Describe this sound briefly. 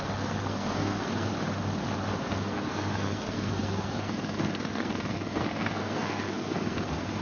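Military helicopters running on a flight line, a steady rotor and turbine rumble heard from outside.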